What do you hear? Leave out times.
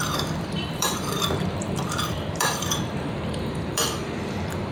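Metal spoons clinking and scraping against a ceramic plate.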